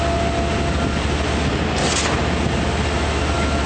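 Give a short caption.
Fundex F3500 CFA piling rig running under load, a steady engine and hydraulic drone while the 1500 mm auger turns.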